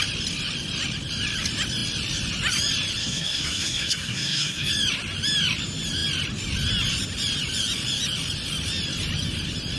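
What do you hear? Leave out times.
Common terns calling, a dense colony chorus of many overlapping rising-and-falling calls.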